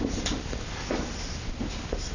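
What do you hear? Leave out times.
Marker pen writing on a whiteboard: faint, irregular taps and short scratchy strokes as letters are drawn.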